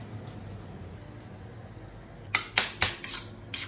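Metal spoon clicking and scraping against a small stainless steel bowl while diced raw fish is stirred into its marinade, a quick run of sharp clicks in the last second and a half. Before that, only a faint, steady low hum.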